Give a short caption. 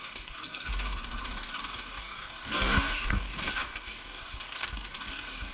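Off-road vehicle engine running during a ride on a dirt track, under a heavy low rumble, with several knocks.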